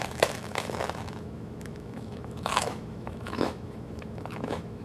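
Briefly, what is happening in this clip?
A bite into crisp-crusted homemade French baguette.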